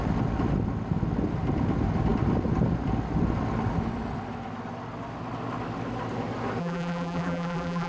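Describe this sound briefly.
Old Eskimo box fan running.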